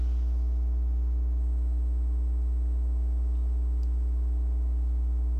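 Steady low electrical hum with a ladder of overtones, mains hum carried on the recording. A faint tick about three and a half seconds in.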